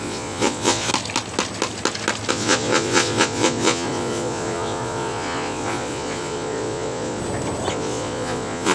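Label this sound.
gold pan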